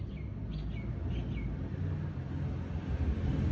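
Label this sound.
vehicle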